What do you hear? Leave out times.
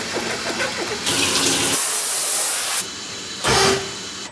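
Water sounds of hand papermaking.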